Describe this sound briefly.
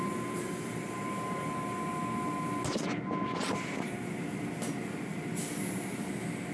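Automatic tunnel car wash machinery running.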